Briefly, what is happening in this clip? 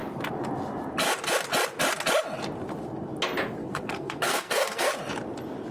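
Impact wrench hammering in about five short bursts as it loosens the 15/16 in bolts on a screw compressor's head plate, over a steady machinery hum.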